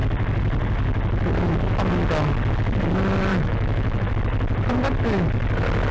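Yamaha R3 motorcycle's parallel-twin engine, fitted with an Akrapovič slip-on muffler, idling steadily while stopped in traffic. A voice comes and goes over it.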